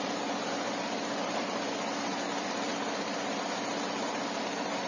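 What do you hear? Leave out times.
Engine-driven sawmill circular saw with a 60-inch blade running steadily, ripping a timber plank.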